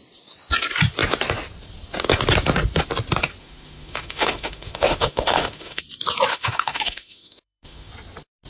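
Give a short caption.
Glossy slime being mixed, giving sticky, crackly clicks and pops in irregular bursts.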